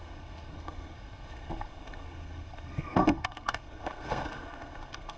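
A quick cluster of sharp knocks and clatter a little past halfway, three or four strokes close together, over a faint low hum.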